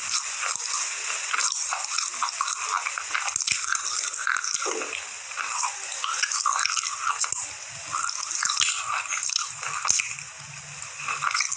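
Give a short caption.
Close-up chewing and crunching of a thick, dry slate pencil: a continuous gritty crackle of small crunches as the chalky stick is ground between the teeth.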